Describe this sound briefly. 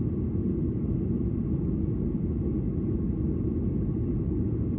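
Steady low drone inside the cabin of a Boeing 737-800 climbing out after takeoff: its CFM56-7B engines at climb power and air rushing past the fuselage, even throughout.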